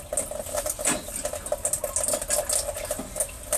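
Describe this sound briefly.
A cloth wiping and scrubbing a metal gas range top, with scattered rubs and small knocks, over a steady hum.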